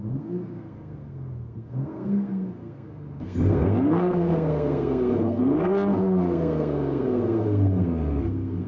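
Ford Raptor's 3.5-liter twin-turbo EcoBoost V6 revved at a standstill through its active-valve exhaust in Sport mode. Two short blips come first, then about three and a half seconds in a long, loud rev that climbs again around six seconds in before easing back down.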